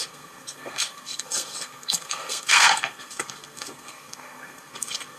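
Eating at a table: soft clicks of chopsticks and dumplings against a plate, with one short, loud rush of noise about two and a half seconds in.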